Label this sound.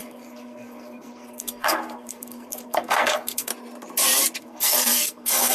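drill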